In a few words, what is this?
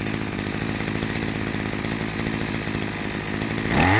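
brush cutter engine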